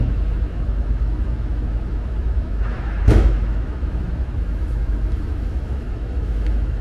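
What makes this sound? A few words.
robot vacuum station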